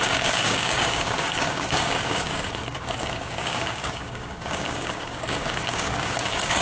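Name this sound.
rain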